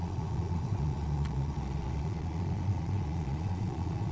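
Vehicle engine running and tyres on a dirt road, heard from inside the cab as a steady low rumble, with a faint click about a second in.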